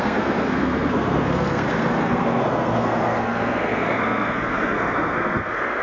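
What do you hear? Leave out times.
An M62 diesel locomotive's two-stroke V12 diesel engine running as the locomotive rolls slowly along the track.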